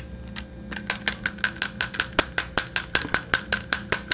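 Fly-tying hair stacker holding a pinch of elk hair, tapped rapidly on the bench to even the hair tips. After a few faint clicks, the taps start about half a second in and run at about five a second for some three seconds, then stop.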